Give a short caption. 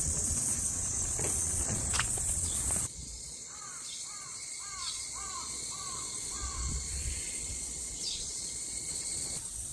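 Outdoor summer ambience: insects droning steadily at a high pitch throughout.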